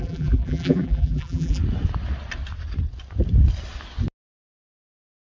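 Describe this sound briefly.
Footsteps and trekking-pole clicks on loose rocky scree, with wind rumbling on the microphone.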